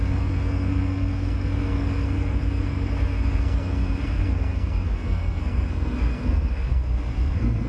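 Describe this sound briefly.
Ford Pinto race car engine running hard on track, heard from the onboard camera. Its pitch climbs.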